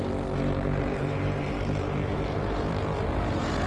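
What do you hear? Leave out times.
A pack of Royal Enfield Continental GT 650 race motorcycles with 648 cc parallel-twin engines running hard at high revs on the circuit. The engine note is loud and steady.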